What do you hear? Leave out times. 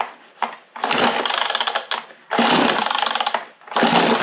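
Two-stroke Stanley chainsaw being pull-started.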